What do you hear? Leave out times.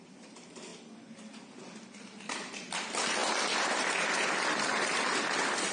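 Audience applauding.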